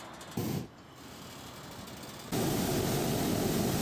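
Hot air balloon's propane burner firing: a short blast about half a second in, then a loud, steady rushing blast starting about two and a half seconds in and cutting off at the end.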